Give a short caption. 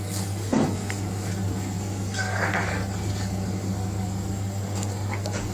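Dal in an aluminium pan heating on a gas stove over a steady kitchen hum, with a few sharp clinks of a metal spoon against the pan.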